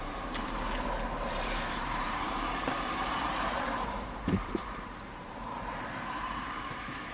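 A car driving by in a parking lot, its engine and tyre noise swelling and then easing off, heard from inside a parked car over a steady low hum. Two short blips about four and a half seconds in.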